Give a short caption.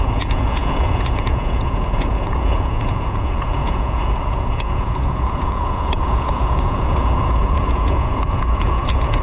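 Riding noise from a motorcycle on the road: the engine and tyre noise are heard under heavy wind rush on the microphone, with scattered light clicks.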